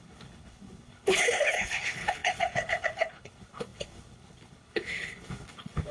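A woman's high-pitched laughter: a sudden squeal about half a second in, breaking into a quick run of staccato "ha-ha" beats, with a few short knocks and sounds near the end.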